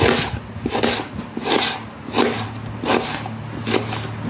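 Kitchen knife slicing a raw onion on a wooden cutting board, each cut ending in a knock of the blade on the board, at an even pace of about one cut every two-thirds of a second.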